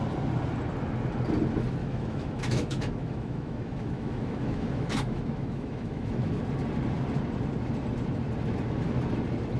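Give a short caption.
A ZiU-682G trolleybus under way, heard from on board: steady running and road noise with a low hum.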